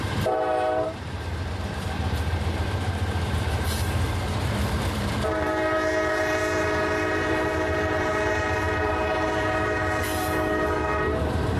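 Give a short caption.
Diesel freight locomotives passing close by, sounding a multi-chime air horn.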